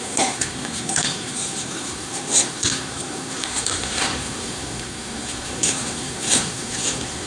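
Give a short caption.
Hand carving gouge paring limewood.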